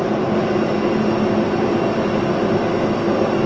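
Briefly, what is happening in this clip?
Jet aircraft engines running on an airport apron: a steady rumble with a constant high whine.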